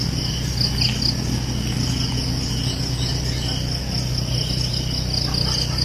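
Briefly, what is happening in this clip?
A steady chorus of insects chirping, high-pitched and continuous, with a faint low hum beneath.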